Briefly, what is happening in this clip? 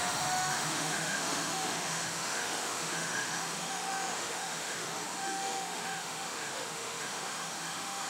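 Dyson Cinetic Big Ball Animal cylinder vacuum switching on.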